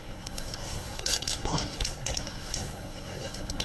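Scattered faint clicks and light taps of a transforming Optimus Prime toy figure's plastic and chrome-painted parts as they are pushed and fitted by hand.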